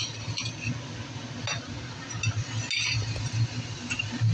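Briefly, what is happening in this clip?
A kitchen knife cutting carrot on a ceramic plate.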